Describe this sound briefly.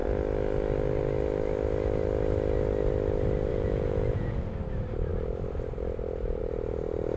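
Yamaha New Vixion Advance's 150 cc single-cylinder four-stroke engine running at steady cruising revs under way, over a low rumble of wind noise.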